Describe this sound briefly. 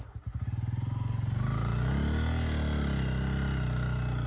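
Motorcycle engine running as the bike rides slowly over a rough dirt track.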